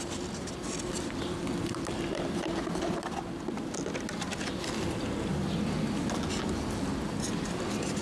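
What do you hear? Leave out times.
Honeybees buzzing in a steady low hum from an opened Apidea mini mating nuc.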